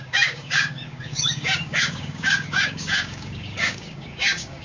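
Small dog or puppy barking: about a dozen short, high yaps in quick succession, thinning out toward the end. A steady low hum runs underneath.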